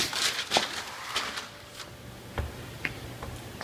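A large sheet of print paper rustling as it is lifted and flipped over by hand, the rustle fading after about a second and a half. Scattered light taps and clicks follow.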